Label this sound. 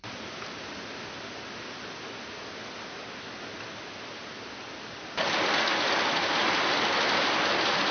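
rain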